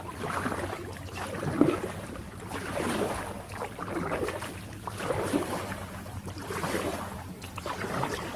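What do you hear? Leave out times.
Double-bladed kayak paddle strokes in calm water.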